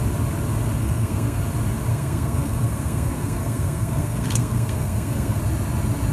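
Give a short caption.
2003 Carrier gas furnace firing: the burners running with a steady low rumble, the new replacement inducer motor running smoothly along with them.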